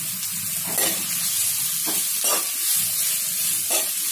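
Sliced onions with ginger and garlic sizzling in hot oil in an aluminium kadai as they are stirred, with a spoon knocking against the pan three times.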